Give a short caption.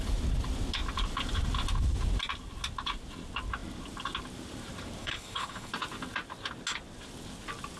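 Clatter of a hunter handling gear at close range: scattered clicks, rattles and knocks.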